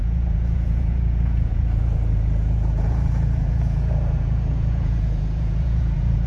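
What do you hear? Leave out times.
Motor vehicle engine running while driving, a steady deep rumble.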